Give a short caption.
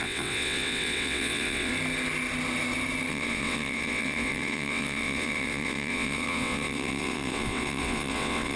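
Powerboat engine running steadily at speed, with rushing wind and water noise on the camera.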